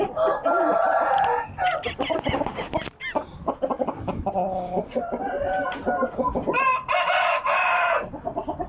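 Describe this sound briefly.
Aseel rooster clucking and calling.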